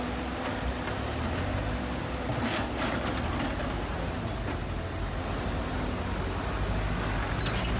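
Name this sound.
diesel engine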